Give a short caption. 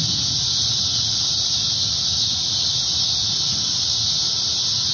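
Steady, high-pitched drone of an insect chorus, continuous and unchanging.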